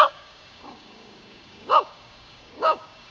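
A dog barking: three loud single barks about a second apart, with a faint short bark after the first.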